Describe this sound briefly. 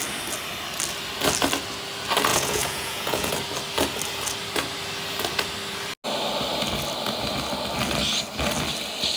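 Vacuum cleaner running with a narrow crevice nozzle over carpet, sucking up foil confetti and shredded tissue paper with frequent crackles and rattles over its steady hiss and hum.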